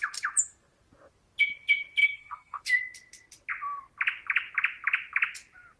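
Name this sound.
thrush nightingale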